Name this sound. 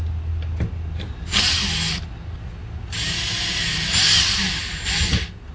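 power drill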